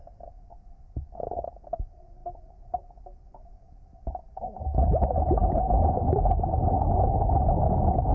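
Muffled underwater sound of water stirring around a GoPro in a water-filled tank: a dull rumble with scattered clicks and bubbling. About four and a half seconds in it swells into loud, dense churning, then cuts off abruptly near the end.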